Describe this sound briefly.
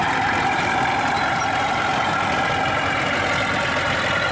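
Vintage crawler tractor's engine running steadily under load as it drags a weighted pulling sled at a slow crawl.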